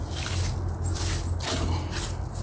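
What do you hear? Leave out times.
Irregular crackles and snaps from a twig fire burning in a small folding wood stove, mixed with rustling as hands handle sticks and dry tinder, over a low steady rumble.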